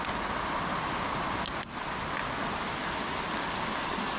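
Steady rushing of a river, with a few small sharp clicks in the first half.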